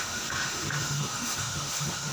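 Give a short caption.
Sliced Sumenep shallots deep-frying in a large wok of hot oil.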